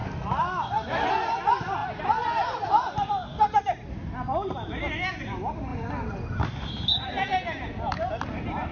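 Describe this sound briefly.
Spectators and players talking and shouting, with several sharp slaps of a volleyball being struck during a rally.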